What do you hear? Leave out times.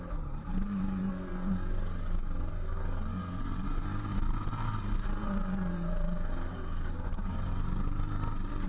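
Suzuki SV650S K3's 645 cc 90-degree V-twin under way, its revs rising and falling again and again as the rider accelerates out of and rolls off into a run of bends, with a low wind rumble at the microphone.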